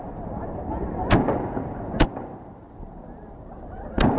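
Fireworks going off: several sharp bangs at uneven intervals, over a background murmur of voices.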